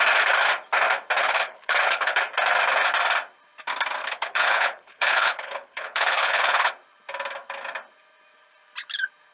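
Overhead sheet-metal air ducts being banged and rubbed by hand in a run of short noisy bursts, each under a second, to shake loose dust and debris inside before vacuuming.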